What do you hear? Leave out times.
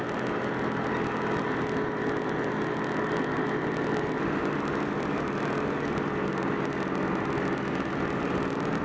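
Quad bike engine heard from the rider's seat while riding, its pitch rising and falling with the throttle.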